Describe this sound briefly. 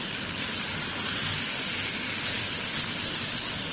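Sliced beef sizzling steadily in a small cast-iron skillet over a canister gas stove.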